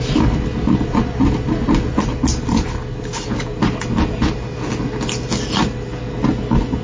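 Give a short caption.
Fingers picking and peeling hardened polarizer film off the glass of an LCD panel.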